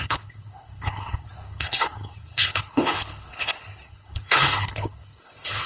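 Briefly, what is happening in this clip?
Raw groundnuts (peanuts) clicking and rattling against ceramic plates as they are sorted by hand, in irregular clusters of small clinks with quiet gaps between.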